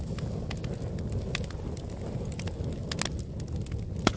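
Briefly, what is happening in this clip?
Wood fire burning in a fireplace: a steady low rumble of flame with frequent sharp, irregular crackles and pops of burning logs.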